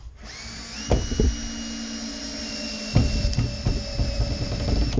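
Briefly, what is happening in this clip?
Cordless drill driving pocket-hole screws to join wooden boards: a short run of the motor's steady whine.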